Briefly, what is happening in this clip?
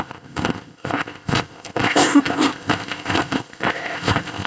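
Quick, irregular footfalls and scuffs of feet on dry packed dirt as players hop and sidestep through a line of ground markers in a footwork drill.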